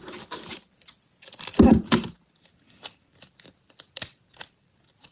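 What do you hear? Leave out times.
Sticky tape being pulled off the roll and torn, with paper crinkling and rustling as a stuffed paper bag is taped shut.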